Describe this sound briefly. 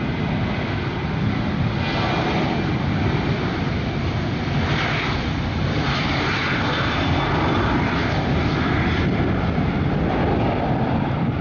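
Twin CFM56-7B turbofan engines of a Boeing 737-800 on its takeoff run.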